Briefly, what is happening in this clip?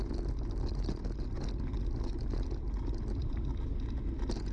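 Wind buffeting the microphone of a camera carried by a cyclist riding a gravel road: a loud, steady rumble, with the crunch and rattle of bicycle tyres over loose stones giving frequent small clicks.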